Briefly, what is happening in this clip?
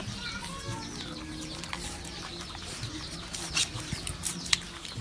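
Puppies suckling at their mother dog: faint wet smacking and sucking clicks.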